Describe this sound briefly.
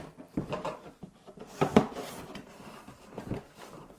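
Wax-lined cardboard lid being lowered and slid down over a cardboard box, with soft scrapes and several light knocks of cardboard on cardboard.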